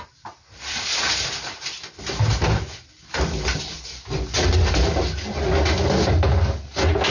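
A large drum being shifted and scraped across the floor, with heavy knocks and rubbing as it is moved.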